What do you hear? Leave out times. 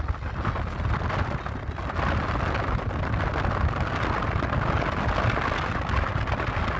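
Road and wind noise from a car driving at speed on a highway.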